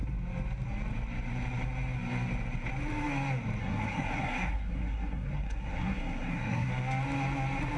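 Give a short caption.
Renault Clio 2 Super1600 rallycross car's 1.6-litre four-cylinder engine at race pace, heard from inside the cabin, revs climbing and dropping repeatedly through gear changes and corners.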